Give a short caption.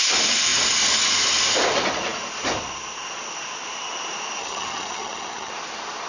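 Tobu Railway commuter train's pneumatic doors opening.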